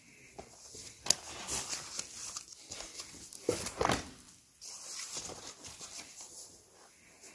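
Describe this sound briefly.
Natural leather hides being handled and turned over, rustling and flapping in irregular swishes.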